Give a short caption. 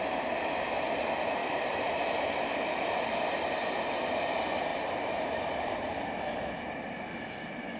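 Mainline diesel locomotive running past at the head of a passenger train.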